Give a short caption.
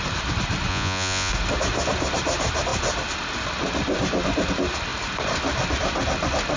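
A crayon rubbing back and forth on thick paper, colouring in a shape with quick, even strokes.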